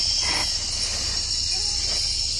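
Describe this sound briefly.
Steady, dense high-pitched chorus of rainforest night insects, with a few faint, brief rustles from a person climbing through tree branches.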